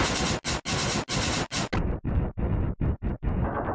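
Harsh, heavily distorted and clipped effects audio, an edited logo sound pushed into noise, chopped into short fragments by several brief dropouts a second. About halfway it turns muffled as the treble is cut off.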